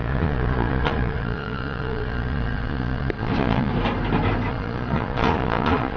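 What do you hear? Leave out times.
Diesel engines of Tata Hitachi ZAXIS 220 crawler excavators running steadily.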